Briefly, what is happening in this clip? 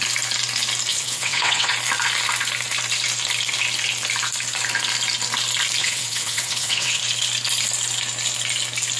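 Chicken necks deep-frying in hot oil in a metal wok: a steady sizzle full of fine crackling, with now and then the scrape of a metal spatula stirring the pieces.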